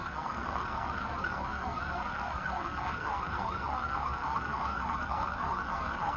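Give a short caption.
Emergency vehicle sirens rapidly warbling, typical of vehicles responding to a building fire.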